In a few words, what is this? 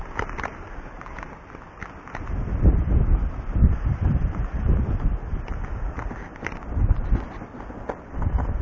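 wind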